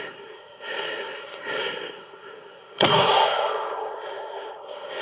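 Footsteps rustling through brush at a walking pace. About three seconds in comes a single loud, sharp crack with a tail that fades over about a second.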